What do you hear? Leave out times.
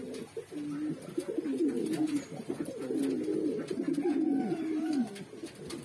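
King pigeons cooing: a long run of low, repeated coos.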